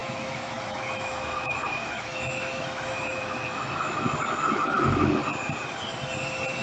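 RevAir reverse-air hair dryer running, its motor drawing a section of hair into the wand: a steady airy rush with a constant high whine, swelling briefly about four and a half seconds in.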